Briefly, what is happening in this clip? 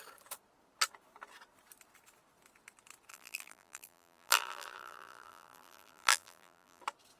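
Irregular metal clicks, clinks and knocks as a Metabo angle grinder is taken apart by hand and its guard, cutting disc, flange nut and side handle are set down on a wooden table.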